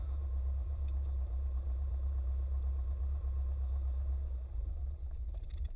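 Cessna 172's piston engine idling, heard from inside the cockpit as a steady low hum. About four and a half seconds in the running turns rough and uneven as the engine is being shut down, with a single sharp knock near the end.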